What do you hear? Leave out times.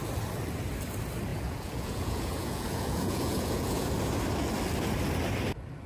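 Mediterranean Sea waves washing on the shore, with wind buffeting the microphone.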